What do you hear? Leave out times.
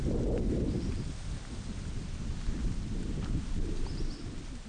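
Wind buffeting the microphone.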